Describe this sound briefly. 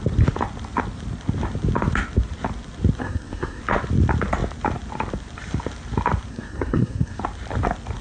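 A Doberman chewing a hard rubber-and-nylon chew bone held in a person's hand: irregular clicks and crunches of teeth biting and scraping on the toy.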